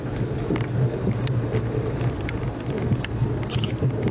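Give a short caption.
Passenger rail coach running at speed, heard from inside the car: a steady low rumble of wheels on rail with scattered sharp clicks and ticks.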